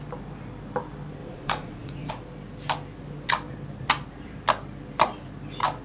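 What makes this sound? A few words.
slime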